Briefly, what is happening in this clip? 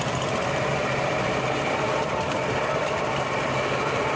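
A small motorized rail car's engine runs steadily with a dense, rapid rattling as it travels along the rails, with a constant low hum underneath.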